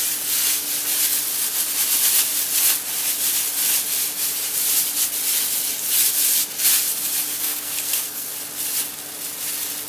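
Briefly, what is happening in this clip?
Oil heating in a non-stick frying pan on a gas burner.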